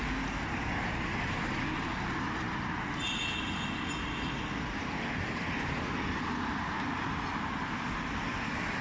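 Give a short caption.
City street traffic: a steady wash of car engines and tyre noise.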